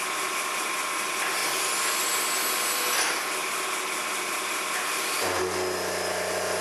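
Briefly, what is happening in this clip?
Vertical milling machine running.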